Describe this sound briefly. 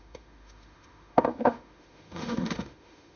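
Glass bowls knocking together as sugar is tipped from a small glass bowl into a glass bowl of semolina. Light taps come first.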